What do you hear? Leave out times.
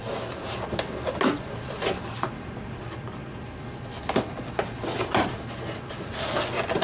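Cardboard box being handled and worked on by hand: scattered sharp knocks, taps and scrapes of cardboard, irregular and spread throughout.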